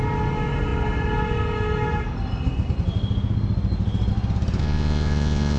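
Road traffic: a horn held for about two seconds, then a vehicle engine running with a fast, even throb.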